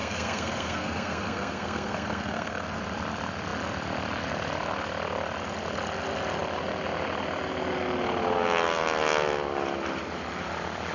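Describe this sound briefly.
North American SNJ-5 Texan's nine-cylinder Pratt & Whitney R-1340 radial engine and propeller running steadily through aerobatic manoeuvres.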